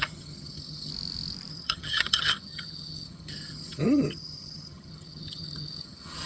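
Steady high-pitched trill of insects in the grass, with a few light clicks of metal tongs and a spoon against the pan and bowl. About three and a half seconds in, a short low hum rises and falls once.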